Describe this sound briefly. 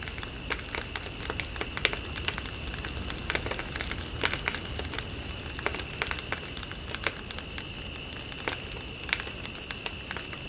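Insects chirping.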